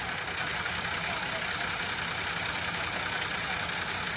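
Tractor diesel engines idling steadily, with an even low chugging that does not change.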